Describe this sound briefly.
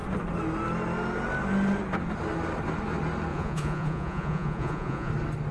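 Rally car engine heard from inside the cockpit, driven hard: the note climbs repeatedly through the revs and drops back as the car shifts and brakes.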